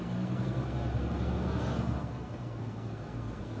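Iveco HGV's engine and road noise heard inside the cab while driving, a steady low drone that swells slightly in the middle.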